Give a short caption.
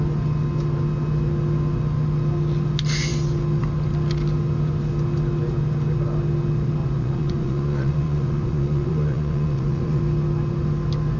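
Steady low drone of an Airbus A319's engines idling, heard inside the cabin of the aircraft standing still on the ground.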